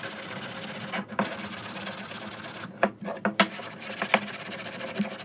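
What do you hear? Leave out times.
Sandpaper rubbed by hand over a wooden hand-saw handle in quick back-and-forth strokes, a dry scratchy rasping broken by a few brief pauses.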